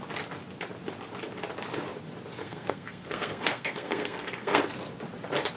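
A clear plastic bag crinkling and rustling as it is handled, in short irregular bursts, the loudest just before four and around four and a half seconds in.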